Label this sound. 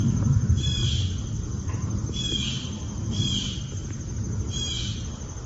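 bird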